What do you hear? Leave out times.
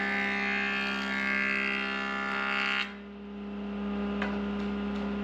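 Jointer running with a steady motor hum while its cutterhead planes a board in long passes.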